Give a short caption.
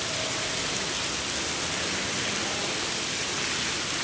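A steady, even hiss with no rhythm, with faint distant voices now and then.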